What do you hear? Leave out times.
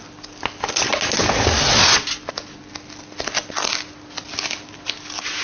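Foam padding and adhesive tape being handled by hand: irregular bursts of tearing, peeling and crinkling with small clicks between, the longest bursts about a quarter and half way in.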